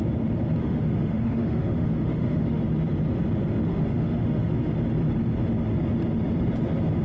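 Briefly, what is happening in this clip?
Steady cabin noise of a Boeing 737-800 heard from a window seat beside the wing during descent: the CFM56-7B turbofans' low drone with a steady hum and rushing airflow.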